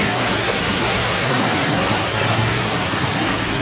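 Ocean surf breaking and washing up a sand beach, a steady rushing hiss.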